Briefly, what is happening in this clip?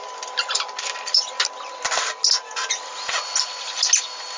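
Irregular sharp metallic clicks and clanks of hand tools and steel parts being handled and fitted at a tractor's front axle and power-steering linkage, over a faint steady high whine.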